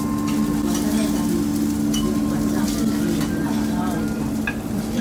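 Food sizzling on a teppanyaki iron griddle, with small clicks of utensils and a steady low hum that stops near the end.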